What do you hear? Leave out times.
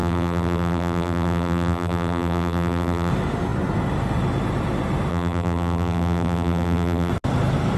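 Detroit Series 60 six-cylinder diesel of a Freightliner Columbia truck running steadily as a truck-mounted Hiab knuckleboom crane is worked, with a steady drone.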